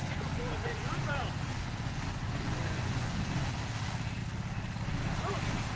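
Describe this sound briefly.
Suzuki Twin Peaks ATV engine running steadily under load as the machine wades through deep muddy water, mixed with the sloshing and churning of water and mud thrown up by its tyres.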